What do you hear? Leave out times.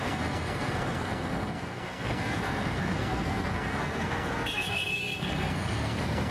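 Busy road traffic with jeepneys and other vehicles running close by, a steady loud din.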